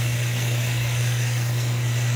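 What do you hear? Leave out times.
A loud, steady low hum that does not change.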